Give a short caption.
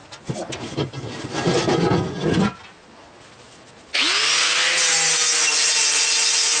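Angle grinder with a wire wheel brushing paint and rust off a 1953 Ford truck's metal grille: a steady motor whine over the scratch of the wire.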